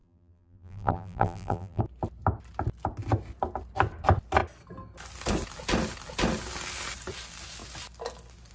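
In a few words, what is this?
frying pan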